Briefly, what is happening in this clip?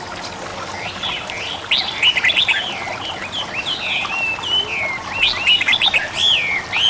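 Songbirds chirping and trilling continuously, many quick overlapping chirps, over a faint babbling of running water: a nature-sound soundtrack.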